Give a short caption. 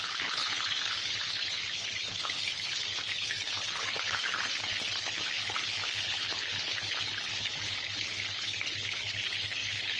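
Breadcrumb-coated sole fillets sizzling as they shallow-fry in hot oil in a pan: a steady frying hiss with occasional pops.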